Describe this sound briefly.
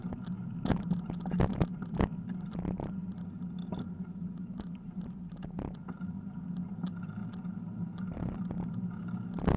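A bicycle riding along an uneven asphalt path, heard from a camera carried on the bike: a steady low hum from the rolling, with frequent irregular knocks and rattles as the wheels hit bumps.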